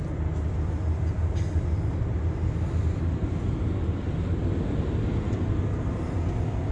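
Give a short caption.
Steady low rumble of a car driving along an open road, heard from inside the cabin: engine and tyre noise.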